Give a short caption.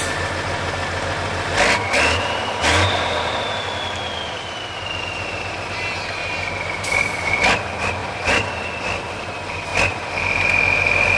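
Tatra 6x6 trial truck's diesel engine labouring up a steep sandy slope.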